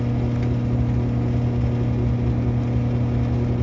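A steady machine hum with a constant low drone and a few higher tones above it, unchanging throughout.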